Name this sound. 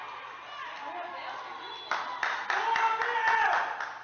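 shouting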